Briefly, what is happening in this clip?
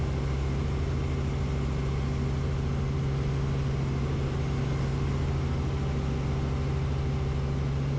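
Helicopter in cruising flight heard from inside the cabin: a loud, steady drone of engine and rotors with a constant low hum.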